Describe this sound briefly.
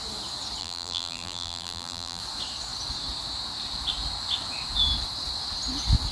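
Outdoor rural ambience.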